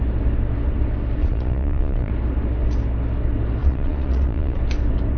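Steady low hum of background noise, with a few faint short clicks and scrapes as a small key-shaped backlock knife cuts through 550 paracord.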